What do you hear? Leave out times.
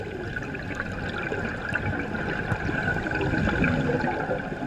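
Scuba regulator breathing recorded underwater: a hiss on each inhale.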